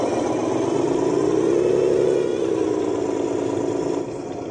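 Handmade radio-controlled model trucks' motors and gears whirring as they race, the pitch rising about two seconds in and then falling back as they speed up and slow down; the sound drops a little near the end.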